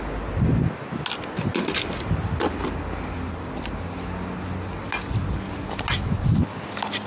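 A series of sharp, irregular clicks and knocks, roughly one a second, with a few duller thuds among them over a low steady background.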